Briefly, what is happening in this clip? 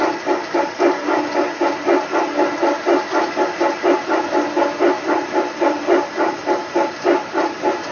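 G scale model steam locomotive running in place on roller stands.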